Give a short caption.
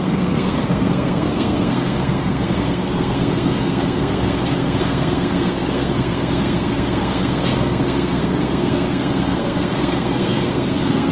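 Scania OmniCity city bus engine and drivetrain heard from inside the cabin, a steady hum with two held tones.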